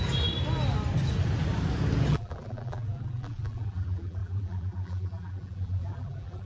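Busy street noise with people's voices and traffic, which cuts off suddenly about two and a half seconds in. A much quieter steady low hum follows.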